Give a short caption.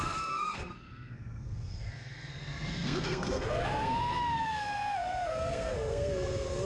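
FPV racing quadcopter's brushless motors and propellers whining.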